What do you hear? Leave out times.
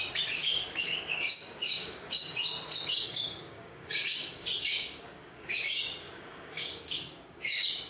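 A pair of caged lovebirds chirping: a steady stream of rapid, high-pitched chirps in short clusters with only brief pauses between them.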